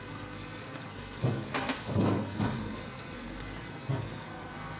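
Wooden logs knock and thud against each other several times, in a cluster between about one and a half and three seconds in and once more about four seconds in, as rubberwood logs are handled onto a loaded truck. A Yanmar ViO55 mini excavator's diesel engine runs steadily underneath.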